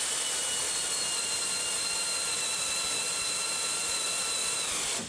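Pneumatic air ratchet running exhaust bolts down: a short burst, then a steady high whine for about five seconds that sags slightly in pitch just before it stops.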